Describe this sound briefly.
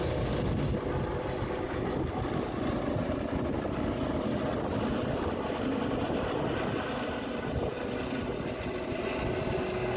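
Airbus H135 air ambulance helicopter's turbines whining and rotor blades beating as it lifts off and climbs away.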